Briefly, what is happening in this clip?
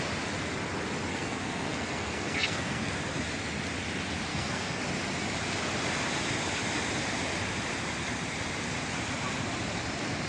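Small waves washing steadily over a pebble shore, with wind buffeting the microphone.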